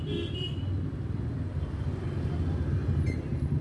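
Motorcycle engine running steadily at low speed in slow, busy city street traffic, with a few short high-pitched beeps in the first second.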